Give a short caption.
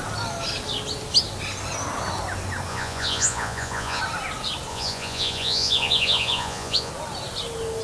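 Several small songbirds chirping and giving rapid trills throughout.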